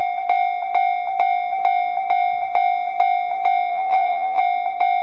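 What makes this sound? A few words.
crossing alarm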